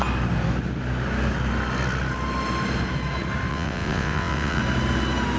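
Thin, high whine of an RC model plane's motor and propeller in flight, drifting slightly down in pitch as it passes, over a steady low rumble.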